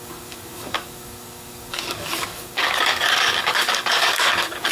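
A few faint clicks as plastic wire caps are twisted onto spliced wires. About three seconds in, a paper packaging card is picked up and handled, rustling and crackling loudly.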